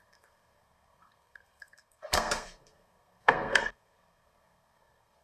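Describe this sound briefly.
Seasoning bottles being handled on a kitchen worktop: scattered light clicks and taps.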